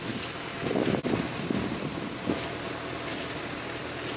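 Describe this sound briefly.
Massey Ferguson 275 tractor's four-cylinder diesel engine running steadily as it works.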